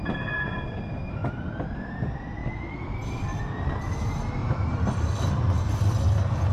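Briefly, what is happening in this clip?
A train going by.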